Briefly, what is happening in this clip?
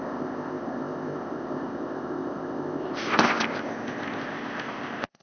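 City street traffic noise: cars idling in a stopped queue, heard as a steady hum of engines and street noise.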